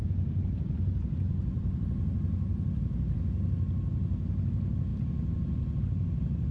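ATV engine idling steadily, an even low rumble that does not change.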